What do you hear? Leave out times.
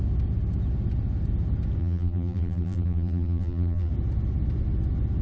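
Car engine and tyres rolling at walking pace, heard from inside the cabin: a steady low rumble.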